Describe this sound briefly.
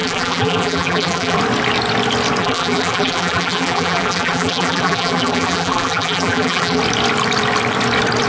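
Aquarium water trickling steadily, with a steady hum underneath.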